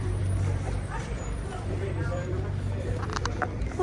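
Indoor background ambience: a steady low hum with faint, indistinct voices, and a single sharp clink near the end.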